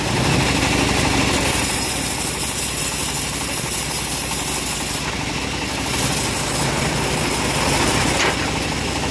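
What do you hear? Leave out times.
Homemade bandsaw mill running steadily, its band blade sawing lengthwise through a hard johar log, louder in two stretches of the cut.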